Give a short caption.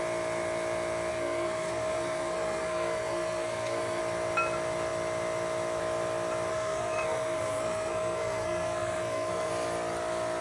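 A steady machine hum of constant pitch, with a few faint light ticks.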